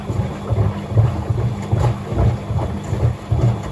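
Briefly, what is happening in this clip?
Bosch WFCX 2460 washing machine tumbling a soaked blanket.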